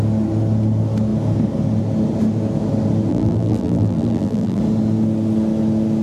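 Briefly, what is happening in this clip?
A propeller aircraft's engine running steadily at takeoff power, heard from inside the cabin, as the plane rolls down the runway and lifts off.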